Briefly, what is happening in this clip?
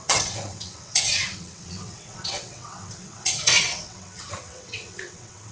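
A metal slotted spoon clinking and scraping against a metal kadhai while stirring cashews and almonds frying in ghee: several sharp knocks at uneven intervals.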